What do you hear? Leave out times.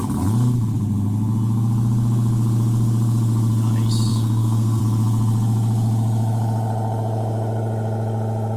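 2016 Dodge Charger Hellcat's supercharged 6.2-litre Hemi V8 starting up, heard from behind at the exhaust tips.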